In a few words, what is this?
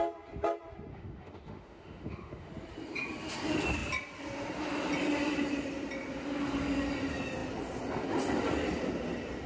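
passenger train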